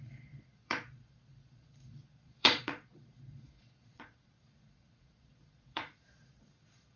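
Short sharp taps and clicks from handling a tiny shoe figurine and setting it down on the tabletop: four in all, the loudest a quick double tap about two and a half seconds in, over a faint steady low hum.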